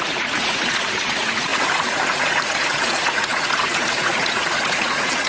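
Shallow mountain stream pouring over rocks in a small cascade: a steady, fairly loud rush of running water.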